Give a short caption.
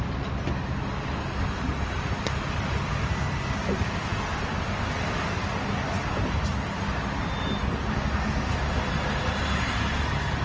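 Hong Kong double-decker tram running along its street tracks, heard from the upper deck: a steady rumble mixed with surrounding road traffic.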